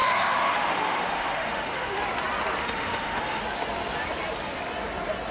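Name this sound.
volleyball crowd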